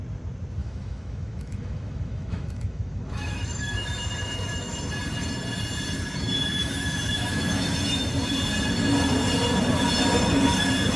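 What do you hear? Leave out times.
Small diesel switcher locomotive running closer with a low rumble that builds steadily.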